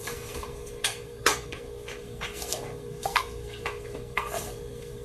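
Irregular light clicks and small taps, the sharpest about one and a half seconds in, over a steady hum.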